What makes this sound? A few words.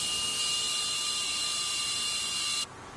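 air tool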